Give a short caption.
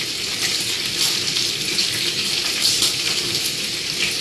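Strips of bacon frying on a griddle: a steady sizzle with dense crackling spatter and a few sharper ticks scattered through.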